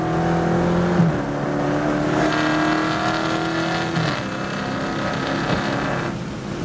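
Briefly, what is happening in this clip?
Dodge Charger Hellcat's supercharged V8 heard from inside the cabin under hard acceleration. Its note climbs in pitch through the gears.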